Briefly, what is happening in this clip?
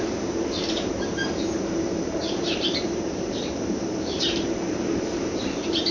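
Small birds chirping in short, scattered calls, over a steady hum.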